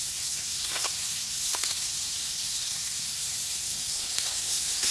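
Food frying in a pan on a barbecue grill: a steady sizzle with a few faint ticks scattered through it.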